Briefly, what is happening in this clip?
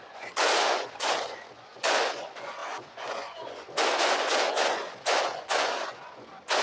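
Aerial fireworks bursting overhead: a series of loud, sharp bangs, each with a short fading tail.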